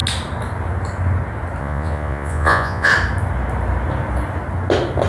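Wet mouth sounds of eating a soft clay paste from the fingers: a few short, sharp smacks and clicks, two of them close together around the middle, over a low steady hum.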